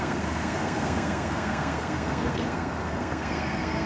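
BEML BE1000-1 hydraulic front shovel running under load as its bucket dumps broken rock into a dump truck: a steady, dense machine noise. There is a single sharp click about two and a half seconds in, and a steady high whine joins near the end.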